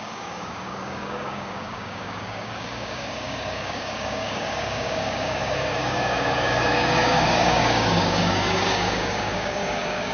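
New Flyer C40LF natural-gas transit bus driving past: a steady engine hum with a whine over it, growing louder as the bus nears. It is loudest about seven or seven and a half seconds in, then fades as the bus pulls away.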